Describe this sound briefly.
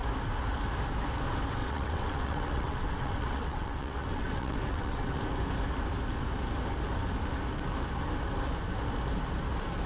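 Steady, loud ride noise, heaviest in a deep rumble: wind and road noise on a camera carried along on a solo ride.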